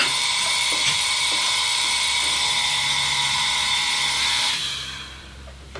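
Electric alarm clock buzzing, a harsh steady buzz that starts suddenly and stops about four and a half seconds in as a hand comes down on the clock. A single short click follows a second later.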